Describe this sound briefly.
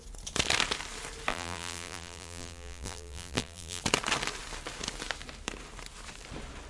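Hands crushing and crumbling pressed-powder reforms into loose powder: irregular soft crunches and crumbles, with a few sharper cracks.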